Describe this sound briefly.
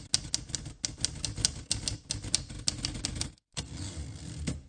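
Manual typewriter typing.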